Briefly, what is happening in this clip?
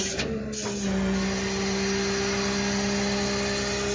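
Hydraulic wheel lift of a Ford F650 rollback tow truck being worked, with a steady hum from the hydraulic pump.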